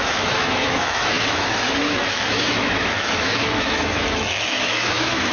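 Monster truck's supercharged V8 running loud under heavy throttle, revving up and down continuously.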